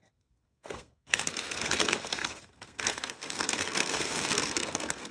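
Crumpled brown kraft packing paper being pulled back and crinkled in a cardboard box. After about a second of quiet comes a dense, crackling rustle that breaks off briefly near the end.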